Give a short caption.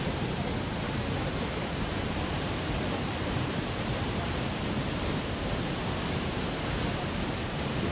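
La Paz Waterfall, a tall cascade plunging down a cliff, making a loud, steady rushing of falling water.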